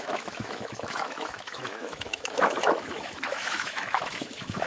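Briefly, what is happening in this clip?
Muddy water splashing and sloshing in a plastic tub of live catfish, with water streaming and dripping off the tub as it is lifted.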